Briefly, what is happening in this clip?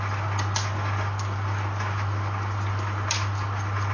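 A steady low hum with a few light clicks.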